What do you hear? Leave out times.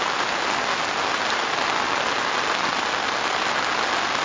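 Heavy rain falling on dense foliage, grass and a waterlogged lane: a steady, even hiss that neither builds nor eases.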